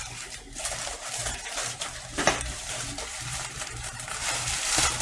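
Cardboard and paper packaging being handled and rustled, with a few sharp knocks: a sharp one at the very start and another about two and a half seconds in. The rustling swells near the end.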